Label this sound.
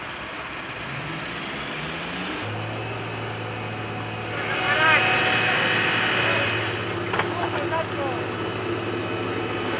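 paving machinery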